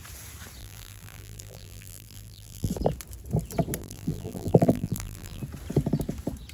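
Dry straw flaring up and burning, crackling and popping in uneven clusters of quick snaps from about two and a half seconds in.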